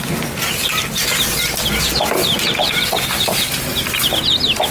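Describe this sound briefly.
Newly hatched chicks peeping in a high, rapid chorus while the broody hen clucks in short repeated notes.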